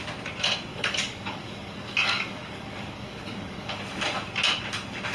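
Handling noise of a hard plastic snorkel kit being turned over in the hands: scattered light clicks and rustles, the sharpest one a little before the end.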